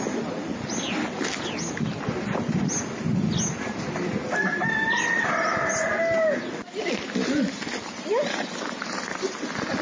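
A rooster crowing once, a drawn-out call of about two seconds starting about four and a half seconds in, dropping in pitch at its end. Short, high bird chirps repeat throughout.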